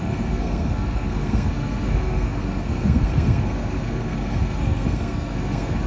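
An engine idling steadily, a continuous low running rumble.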